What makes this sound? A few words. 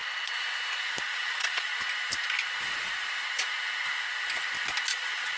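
pouring water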